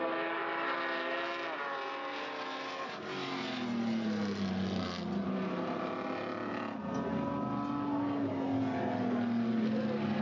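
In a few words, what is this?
race car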